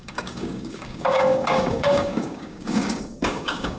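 Heavy timber rim joist being shifted against the wooden wall framing: two short loud scrapes or creaks of wood on wood about a second and two seconds in, then a few lighter knocks near the end.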